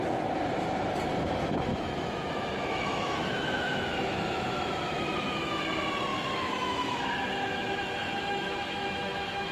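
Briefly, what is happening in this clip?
Qingdao Metro Line 3 train arriving at the station.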